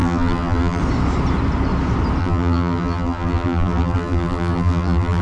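Steady low engine rumble, even throughout.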